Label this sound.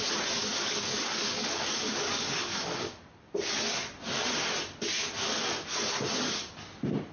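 sandpaper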